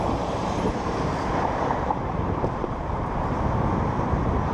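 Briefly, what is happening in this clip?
Steady road traffic noise: cars passing and idling on a wide multi-lane road.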